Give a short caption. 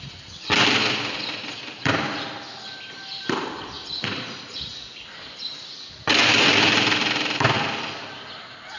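Basketball bouncing on a concrete court under a metal roof.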